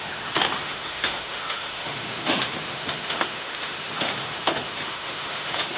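Skewered chicken inasal sizzling on a grill: a steady hiss with irregular crackles and pops every second or so.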